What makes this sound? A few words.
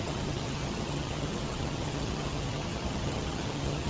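pink noise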